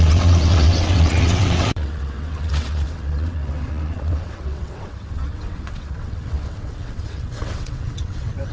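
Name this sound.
truck engine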